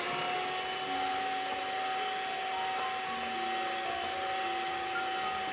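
Electric hand mixer running steadily on low speed, its beaters whipping egg whites and sugar into meringue in a glass bowl: a steady motor whine.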